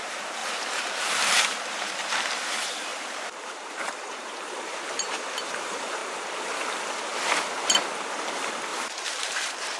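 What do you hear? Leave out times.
Steady rush of a nearby stream.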